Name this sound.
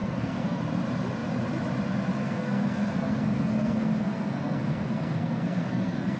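car horn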